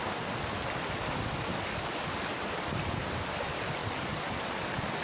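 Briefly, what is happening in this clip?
Shallow rocky mountain stream rushing over stones, a steady hiss of running water, with wind buffeting the microphone in uneven low gusts.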